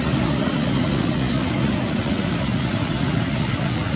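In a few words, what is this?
traffic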